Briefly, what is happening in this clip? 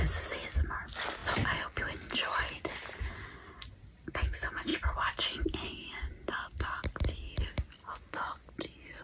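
Soft close-up whispering, broken by scattered sharp clicks and taps from fingers handling the camera close to the microphone.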